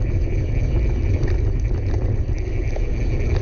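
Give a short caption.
Heavy wind rumble on the microphone of a mountain bike ridden at race pace, with scattered clicks and rattles from the bike and tyres over the trail.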